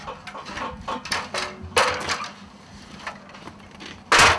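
Aluminium extension ladder knocking and clanking as it is set against a wall and climbed, with a sharp knock about two seconds in and a louder bang near the end.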